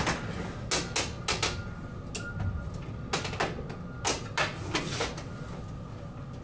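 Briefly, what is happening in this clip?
Metal frames of stained-glass light panels clicking and knocking against each other as a small end panel's screws are lined up with a long panel. About a dozen sharp clicks come in pairs and small clusters.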